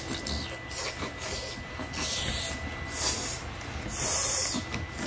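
Mouth-made slurping and sucking sounds: a string of short hissy slurps, with a longer, louder one about four seconds in.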